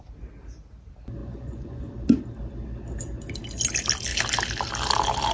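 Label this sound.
pouring coffee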